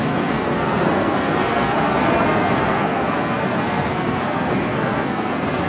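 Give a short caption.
Sea surf washing over a rocky shore.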